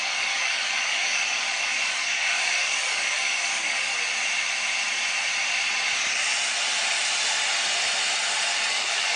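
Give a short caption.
Emergency Alert System broadcast.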